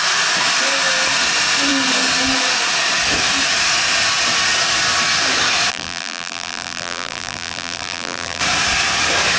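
Steam locomotive, the LNER A4 Pacific Bittern, with a loud, steady hiss of steam, then slow exhaust chuffs about a second apart beginning about six and a half seconds in as it starts away.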